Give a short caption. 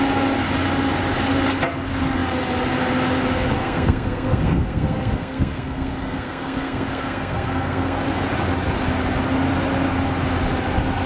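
Hydraulic demolition excavator's diesel engine and hydraulics running with a steady hum and low rumble, with a few short knocks.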